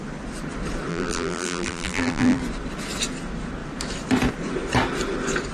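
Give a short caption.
Knitting needles clicking and scraping against each other as stitches are worked, faint and irregular.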